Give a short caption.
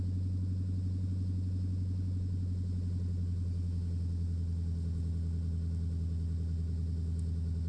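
Lexus IS F's 5.0-litre V8 cold-starting through a custom valved exhaust without resonators: a brief crank and catch.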